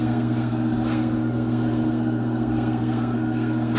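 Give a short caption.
Electric potter's wheel running at a steady speed, its motor giving a steady hum.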